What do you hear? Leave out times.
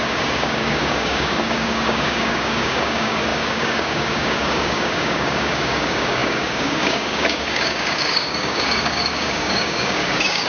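Wheeled excavator's diesel engine running steadily under hydraulic load while its octopus sleeper handler spreads and lowers concrete sleepers.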